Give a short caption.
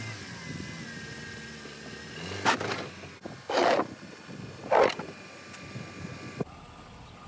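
Car engine running low and steady.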